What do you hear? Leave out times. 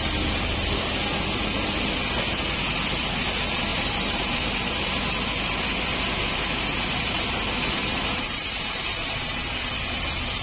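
Sawmill band saw running steadily as it rips lengthwise through a teak log.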